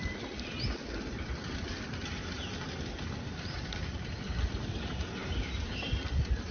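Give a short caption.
Wind rumbling and buffeting on the microphone in uneven gusts, with scattered short bird chirps throughout.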